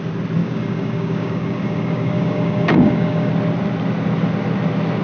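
Army truck engine running steadily and growing louder. About halfway through comes a brief sharp sound that falls quickly in pitch.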